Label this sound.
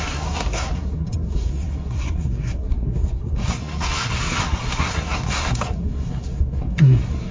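paper carton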